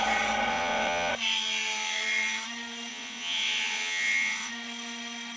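A 1x30 belt sander runs with a steady hum while a 440C stainless steel knife blade, clamped in a grinding jig, is ground against the belt. The heavier grinding stops abruptly about a second in. The hiss of steel on the belt then swells twice, around one and a half and three and a half seconds in.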